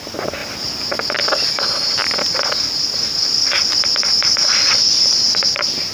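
Steady high-pitched insect drone, like crickets, with a scatter of short sharp clicks and chirps between about one and six seconds in, the loudest near the end.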